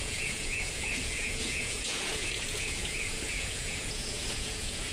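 A small bird calling a run of short, evenly spaced high notes, about three a second, over steady outdoor background noise. A brief burst of hiss comes about two seconds in.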